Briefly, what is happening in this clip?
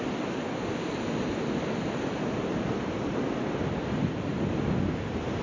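Sea surf washing against coastal rocks, a steady rushing noise mixed with wind.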